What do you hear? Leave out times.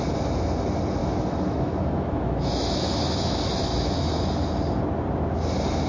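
Slow, audible breathing through one nostril, the other pressed shut with the thumb, in nadi shuddhi single-nostril breathing practice.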